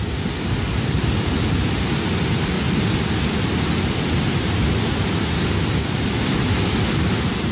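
A steady rushing noise, even across high and low pitches, that swells in over the first second and then holds level.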